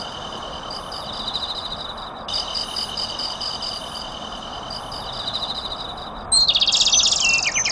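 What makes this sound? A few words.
hail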